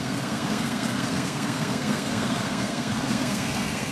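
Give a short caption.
A model steam locomotive hauling a long rake of hopper wagons running along model railway track: a steady running noise.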